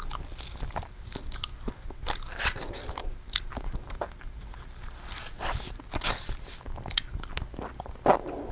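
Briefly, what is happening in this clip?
Close-miked eating sounds: a person taking ice cream off a plastic spoon and chewing it, with many sharp wet mouth clicks and smacks and no talking.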